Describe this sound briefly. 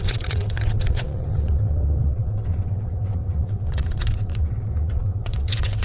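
Steady low rumble of an overnight highway bus in motion, heard from inside a passenger compartment.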